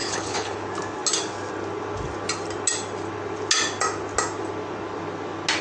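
Metal spoon stirring chopped vegetables in water inside a pressure cooker, with sharp knocks as it hits the pot's metal sides every half second to a second.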